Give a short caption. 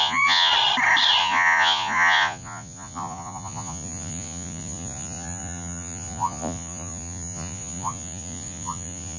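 White-breasted waterhen calling.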